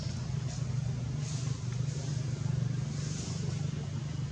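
A steady low motor hum, like an engine running, with a high hiss that swells and fades every second or two.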